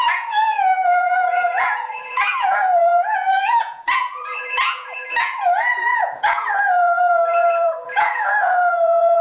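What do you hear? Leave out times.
Border terrier howling over and over, a long run of pitched howls that mostly slide down in pitch, with short breaks between them. The howling is set off by the telephone ringing.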